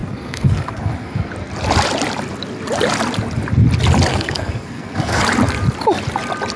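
Floodwater sloshing and swishing as a person wades through waist-deep water, swelling in surges about once a second with each stride.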